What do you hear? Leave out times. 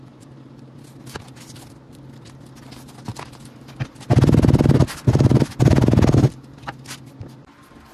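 A small electric machine running in three short bursts, close together, with faint taps of handling before and after.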